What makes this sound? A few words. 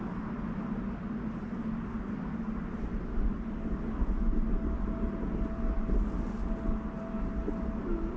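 wind noise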